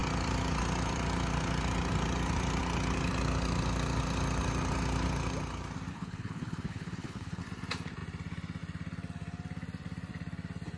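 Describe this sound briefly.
Single-cylinder engine of a two-wheel 'pat pat' walking tractor running steadily while it is driven along a road, heard up close.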